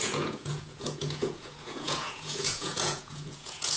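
A rubber balloon being stretched and worked over the rim of a tin can by hand, with a few light clicks and scrapes of rubber and tin.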